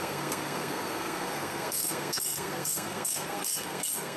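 Hand socket ratchet clicking in short, even bursts, about two to three a second, from about halfway through, as its handle is swung back and forth snugging down intake manifold bolts.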